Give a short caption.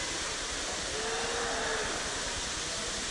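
Steady, echoing din of an indoor swimming-pool hall: water splashing and a crowd of bathers blurred into a wash of noise.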